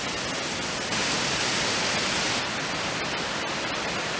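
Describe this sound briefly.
Floodwater in a swollen river rushing over rapids: a steady, loud rush of white water.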